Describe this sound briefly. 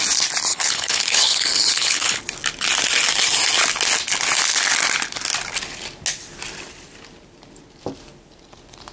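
Paper wrapping being torn and peeled off a plastic surprise ball.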